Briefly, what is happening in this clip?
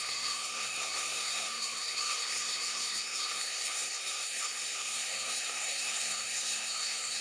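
Corded angle grinder with an abrasive disc grinding the steel blade of a bowie knife: a steady high motor whine over the hiss of the disc on steel.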